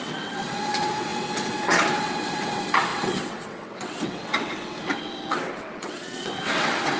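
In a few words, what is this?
battery changer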